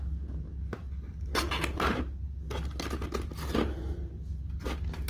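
Small cardboard box being worked open by hand: short bursts of scraping and rustling packaging, with a sharp snap about one and a half seconds in.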